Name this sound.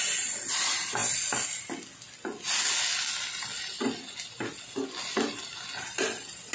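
frying pan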